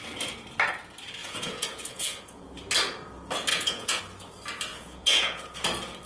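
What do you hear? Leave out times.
Mallet knocking a steel beam into the slotted uprights of a boltless metal shelving unit: a dozen or so sharp knocks at uneven intervals, each with a short metallic ring.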